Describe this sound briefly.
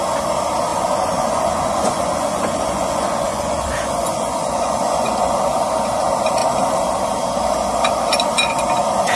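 Gas forge burner running steadily, with a few light clinks of tongs and steel stock.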